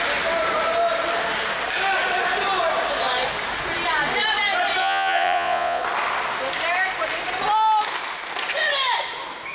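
Indistinct shouting and calling from players and spectators, echoing around an indoor ice rink during hockey play, with occasional sharp knocks of stick and puck.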